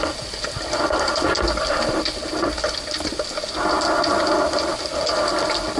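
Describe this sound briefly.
Underwater ambience heard through a camera on a speargun: scattered sharp clicks and crackle over a faint steady high whine.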